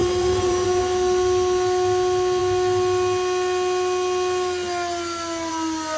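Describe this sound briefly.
High-speed spindle of a 6040 CNC router whining steadily as a 6 mm two-flute end mill cuts 6082 aluminium.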